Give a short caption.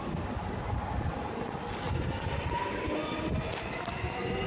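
Melbourne Metro X'Trapolis electric train accelerating away from the platform, its traction motors whining in several tones that rise slowly in pitch.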